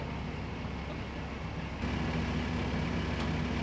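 Fire trucks' engines idling: a steady low rumble that gets louder about halfway through.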